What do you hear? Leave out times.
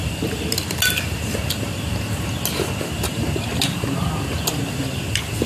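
A cat eating seafood scraps off a concrete floor: faint chewing.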